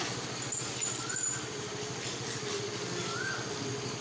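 A lorry's engine idling steadily, with a short rising-and-falling chirp twice, about two seconds apart.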